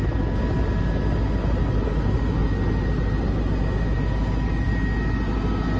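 Helicopter engine and rotor running steadily, heard from inside the cabin: a constant deep rumble with a steady high whine over it.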